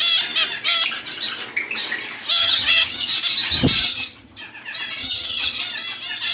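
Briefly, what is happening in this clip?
Zebra finches calling over and over with short nasal beeps, mixed with the splashing and wing flutters of the birds bathing in a pet water fountain's trickling water.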